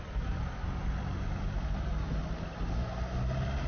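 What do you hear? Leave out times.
Road traffic: a motor vehicle's engine running close by over a steady low rumble, its pitch shifting up and down as it moves.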